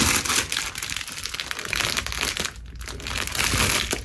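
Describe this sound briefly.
Clear plastic wrapping on a pair of disposable hotel slippers crinkling as it is handled and a slipper is pulled out of the bag.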